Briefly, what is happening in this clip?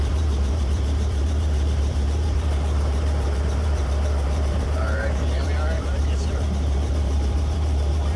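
Robinson R44 helicopter running on the helipad: a loud, steady low drone from its piston engine and turning rotor, unchanging throughout.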